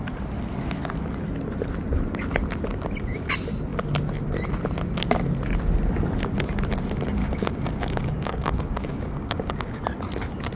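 Sulphur-crested cockatoos cracking sunflower seeds and rummaging their beaks through a tray of seed mix: an irregular, continuous run of small clicks and crackles.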